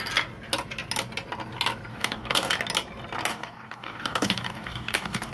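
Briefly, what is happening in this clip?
Marbles rolling and clattering through a plastic marble run: rapid, irregular clicks and knocks as they drop through tubes, chutes and funnels. A steady low hum runs underneath.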